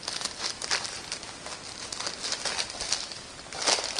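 Clear plastic packaging bags crinkling as they are handled and opened, in irregular bursts of rustling that get busier near the end.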